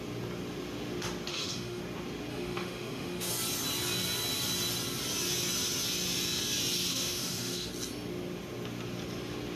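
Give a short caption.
Table saw running steadily.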